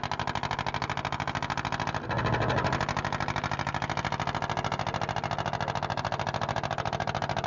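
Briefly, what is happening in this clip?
A boat's engine running steadily with a fast, even chugging.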